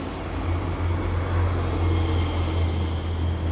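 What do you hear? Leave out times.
Motor vehicle on the adjacent road: a steady low engine hum over a noisy hiss.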